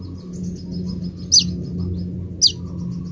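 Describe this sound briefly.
Male Van Hasselt's sunbird (kolibri ninja) calling: thin, high twittering chip trains with a few sharp downward-sweeping notes.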